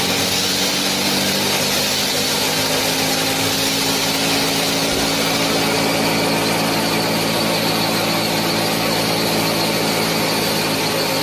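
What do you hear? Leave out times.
Small motor-driven model tractor and mini wheat thresher running steadily: a constant mechanical hum with a hiss above it.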